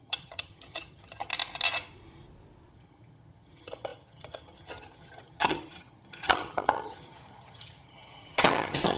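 Metal clinking and clattering as the sprocket cover of a 2000 Suzuki Katana 750 is worked loose and lifted off the engine case. It comes in several short bursts, the loudest near the end.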